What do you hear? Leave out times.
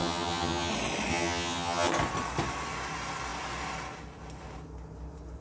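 Hand-held gas torch flame hissing steadily.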